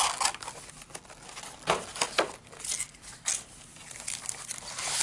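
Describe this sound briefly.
Plastic shrink-wrap tearing and crinkling as it is stripped off a trading card box.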